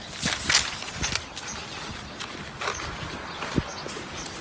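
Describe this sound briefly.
Large spiral-bound chart paper pad being handled against a wall: a sheet turned and smoothed flat, with papery rustles and a few light knocks.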